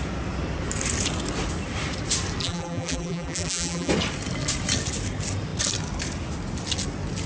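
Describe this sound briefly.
Chopsticks working through crisp, deep-fried moray eel pieces on a plate: scattered light clicks and crackles of the crunchy coating, a few sharper ones among them.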